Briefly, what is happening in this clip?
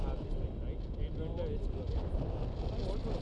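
Steady, loud wind buffeting on the camera microphone from the airflow of a paraglider in flight, a heavy low rumble with no breaks, with faint muffled voice fragments under it.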